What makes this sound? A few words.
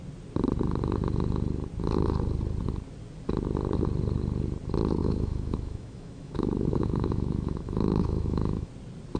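cat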